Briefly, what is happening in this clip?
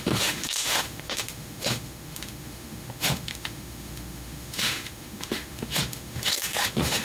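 Hands squishing, folding and stretching a float slime (clear slime with balls of cloud slime) that has been mixed into an icy slime, giving sticky crackles and pops.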